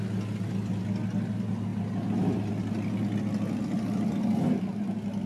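A car engine idling steadily, a low even hum that holds its pitch throughout.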